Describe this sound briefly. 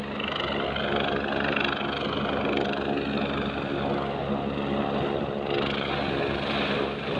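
Helicopter on the ground spinning up its rotor before lift-off: a steady engine and rotor drone with a high whine that wavers slightly in pitch.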